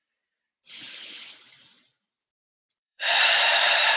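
A woman breathing deeply close to the microphone: a soft breath about a second in, then a much louder, longer breath starting near the end.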